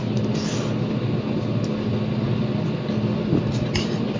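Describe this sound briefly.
Metal knife and fork scraping and clicking softly against a ceramic plate a few times while cutting and picking up food, over a steady low hum.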